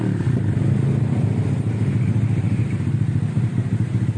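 Honda Vario scooter's single-cylinder four-stroke engine idling steadily through a freshly fitted racing exhaust, a loud, even putter with no revving.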